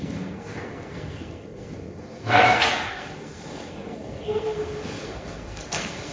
This is the sound from library of Hindu college, University of Delhi. It has sounds like paper flipping, whisperings and also small sound of a construction work going on in nearby building.
people, sound, library, college-library, field-recording, voice, atmosphere, speech, university, ambience, Hindu-College